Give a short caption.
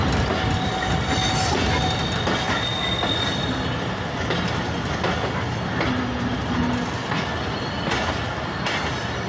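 Passenger train coaches running over the track, heard from an open coach door: a steady rumble with frequent clicks and knocks as the wheels cross rail joints and points. A few thin, steady high-pitched tones sound over it.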